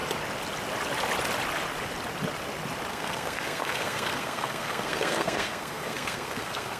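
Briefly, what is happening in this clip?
Sea waves washing against the shore.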